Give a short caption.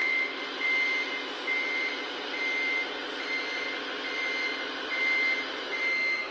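Sound module of an RC MAN tractor-trailer playing a diesel truck engine running.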